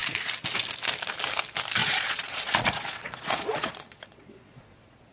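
Thin clear plastic packaging bags crinkling and rustling as they are handled, a dense crackle that stops about four seconds in.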